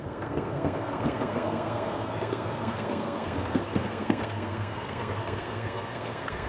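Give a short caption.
Roco HO-scale model train, a DB class 051 steam locomotive model with a passenger coach, running on model track: a steady whirr and rumble of the wheels and motor with scattered clicks.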